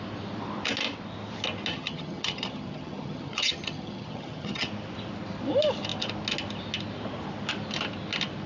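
Irregular sharp metal clicks and clinks as fasteners are worked into the groove of an aluminum van roof rack and tightened by hand.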